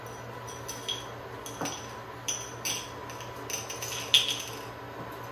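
Dry spaghetti strands rattling and clinking against a glass canister as a bundle is drawn out: a scatter of short, sharp clicks, the loudest a little past two-thirds of the way through.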